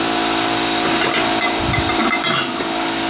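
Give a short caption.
A steady mechanical hum, like a motor running.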